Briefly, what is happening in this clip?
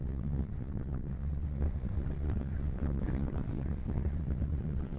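Heavy wind buffeting the microphone of a camera riding along on a mountain bike, with frequent small rattles and knocks from the bike rolling over a rough dirt trail.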